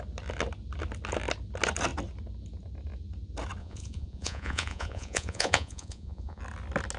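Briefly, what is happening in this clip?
Clear plastic packaging insert from a Funko Pop box crinkling and crackling as it is handled, in irregular bursts.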